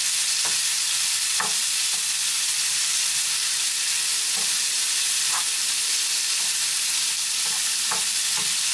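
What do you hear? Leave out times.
Sliced onion and bacon bits sizzling steadily in a frying pan, stirred with a wooden spoon that scrapes and knocks against the pan now and then.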